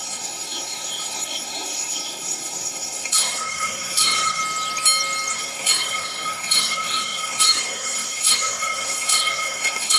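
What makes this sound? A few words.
level crossing bell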